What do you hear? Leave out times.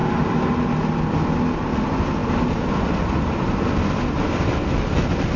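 Audi S4 driven hard on a race track, heard from inside its cabin: a steady, dense mix of engine and road noise.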